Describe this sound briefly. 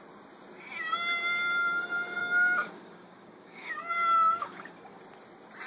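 A black-and-white long-haired cat meowing in protest at being bathed in a sink. It gives five long, drawn-out meows with pauses between them.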